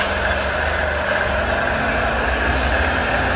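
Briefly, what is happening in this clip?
Radio-controlled model trucks running, giving a steady truck-engine rumble whose deep tone shifts a little now and then, over a hiss of background noise.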